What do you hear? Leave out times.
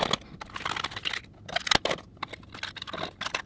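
Plastic cassette cases and CD jewel cases being handled, closed and stacked, with paper inserts rustling as they are folded back in: a busy run of irregular clicks, taps and crinkles.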